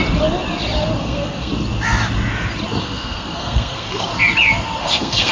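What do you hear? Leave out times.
Sparrows chirping in scattered bursts of quick, high chirps.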